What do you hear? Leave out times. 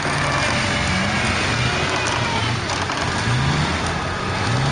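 Off-road 4x4 engine running through mud, its note rising and falling as the throttle is worked, with people's voices over it.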